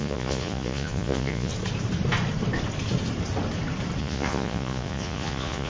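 Rain falling steadily, with single drops splashing here and there; it cuts off suddenly near the end.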